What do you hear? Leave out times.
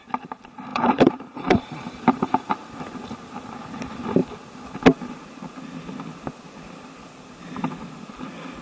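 Water splashing in irregular bursts as a hooked carp thrashes at the surface and is drawn toward a landing net, mixed with knocks and rustles of handling the pole and net.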